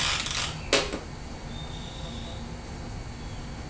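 A long breath blown out through pursed lips, stopping just under a second in, then a single sharp click. After that, only faint room tone.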